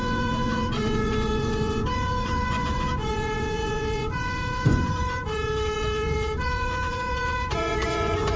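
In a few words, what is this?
siren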